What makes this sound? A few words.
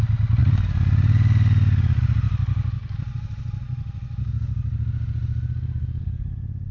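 motorcycle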